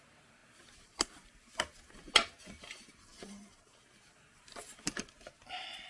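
A camera on its small tripod being picked up and handled against a laser engraver's metal frame and honeycomb bed: a scattering of sharp knocks and clatters, starting about a second in.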